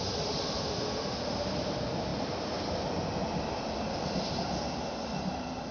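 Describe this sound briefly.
Seibu 20000 series electric commuter train accelerating away from a station: the whine of its VVVF inverter and traction motors climbs in pitch while the wheel and running noise grows louder as the cars pass.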